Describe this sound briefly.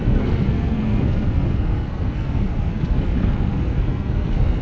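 Wind buffeting the microphone of a bicycle-mounted Manta MM355 action camera while riding, a steady low rumble mixed with traffic noise from the road alongside.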